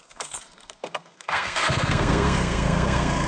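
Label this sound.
scooter engine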